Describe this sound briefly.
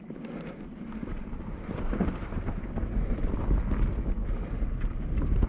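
Mountain bike rolling fast down a dirt trail: tyre roar over the ground with frequent rattles and knocks from the bike on rough terrain, and wind buffeting the microphone.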